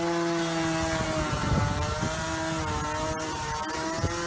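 Home-built robot lawnmower running, its electric motor giving a steady whine that wavers a little in pitch, over an even hiss.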